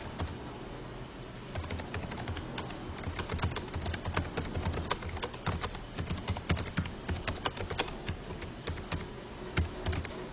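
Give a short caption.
Typing on a computer keyboard.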